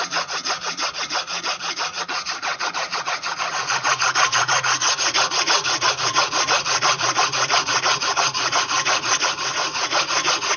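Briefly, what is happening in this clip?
A strip of sandpaper pulled rapidly back and forth around the steel shaft of an old open-ended wrench, a quick, even rasping rub as the rust is polished off.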